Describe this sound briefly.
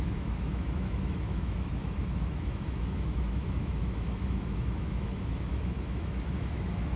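Steady low rumble of road traffic, with cars and trucks passing through an intersection.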